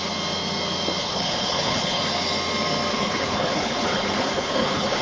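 Silverson high-shear mixer running steadily at high speed, its motor and submerged mixing head making an even whirring with a high whine as it churns the liquid.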